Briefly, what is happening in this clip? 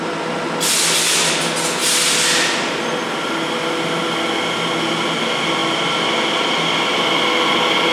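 Class 345 Aventra electric multiple unit pulling out of an underground station platform.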